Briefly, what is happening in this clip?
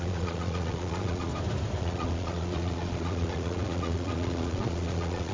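Gill 961 combine harvester running steadily while it cuts and threshes wheat.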